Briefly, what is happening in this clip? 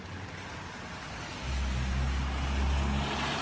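A car driving past on a wet road.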